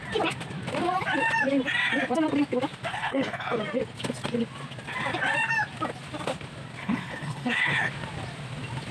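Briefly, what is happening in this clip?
Chickens clucking and calling repeatedly.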